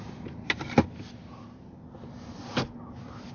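Sharp plastic clicks and knocks from a rear-seat armrest's one-touch cup holder being handled, the loudest click about a second in and another near three seconds.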